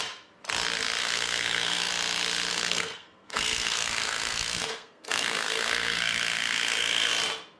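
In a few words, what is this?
impact wrench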